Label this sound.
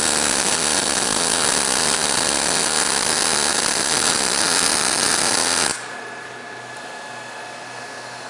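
welding arc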